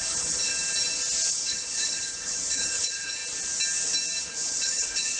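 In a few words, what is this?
steam locomotive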